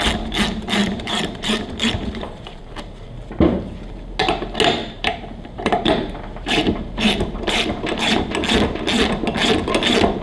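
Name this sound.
ratchet wrench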